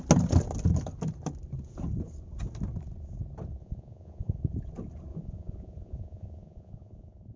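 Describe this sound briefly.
Irregular knocks and slaps from a freshly caught grouper being handled and moving on a fibreglass boat deck, over a steady low rumble.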